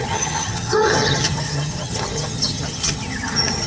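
A dog giving two short whining yelps, each rising then falling in pitch, about a second apart.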